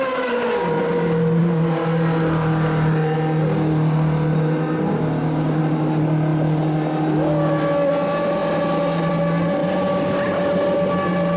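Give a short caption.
Formula Renault 3.5 racing cars' V8 engines running in the pit lane.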